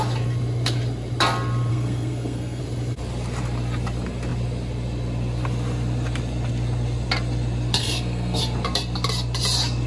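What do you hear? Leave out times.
Pots, dishes and metal utensils clattering and clinking during kitchen work.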